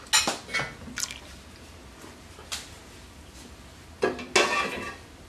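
Silicone spatula stirring rice and milk in a stainless-steel pot: a few sharp knocks and clinks against the pot with liquid sloshing, the loudest cluster about four seconds in.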